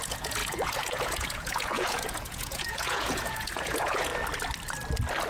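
Shallow water splashing and trickling in many small, irregular splashes.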